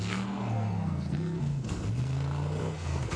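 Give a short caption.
Off-road race buggy engines revving hard, their pitch rising and falling as the buggies accelerate past and launch off a jump.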